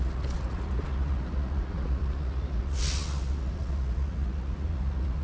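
Steady low engine rumble from a large vehicle nearby, with a short burst of air-brake hiss, about half a second long, about two and a half seconds in.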